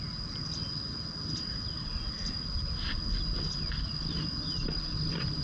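A steady high-pitched insect call, a cricket or cicada, carries on without a break. Faint short chirps and a few soft clicks sit over it.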